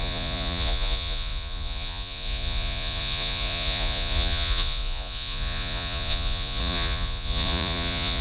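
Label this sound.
motorcycle engine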